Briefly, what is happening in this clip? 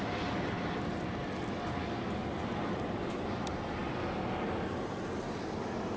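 Rolls-Royce Trent 7000 turbofans of an Airbus A330-900neo at go-around thrust as the airliner climbs away overhead.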